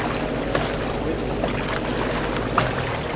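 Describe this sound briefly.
A boat's engine running steadily.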